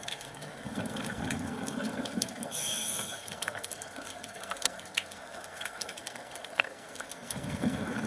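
Underwater scuba breathing through a regulator: two breath cycles about six seconds apart, each a low bubbling rumble followed by a short, loud hissing rush, over a constant faint crackle of clicks.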